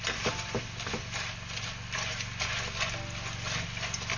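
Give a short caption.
Fried chicken feet being stirred and tossed in a fish-sauce, garlic and chili sauce in a non-stick wok: the sauce sizzles while a wooden utensil knocks and scrapes against the pan in scattered clicks. A steady low hum runs underneath.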